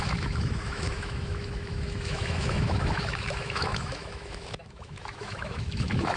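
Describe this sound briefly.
A hooked rohu thrashing and splashing in shallow water as it is landed by hand, with water sloshing around wading legs, in repeated short splashes. Wind buffets the microphone throughout.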